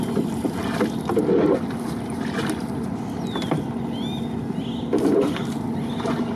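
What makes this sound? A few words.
fishing net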